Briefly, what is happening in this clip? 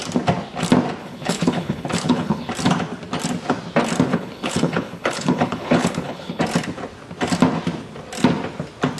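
Socket ratchet working the front strut top-mount bolts: a few sharp metal knocks.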